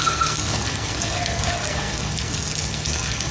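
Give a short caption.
Steady rain falling on wet ground.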